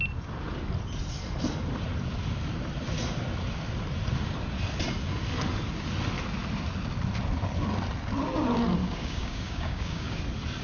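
Steady low rumble of outdoor ambience, likely wind on the microphone, with a few light ticks and a short falling tone about eight seconds in.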